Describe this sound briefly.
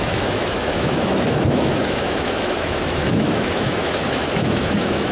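Heavy rain pouring steadily, with a few rolls of thunder through it.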